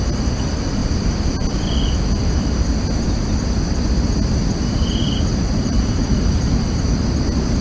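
Forest field recording: a steady, high-pitched chorus of insects over a low rumble of background noise. A short high chirp comes twice, about one and a half and four and a half seconds in.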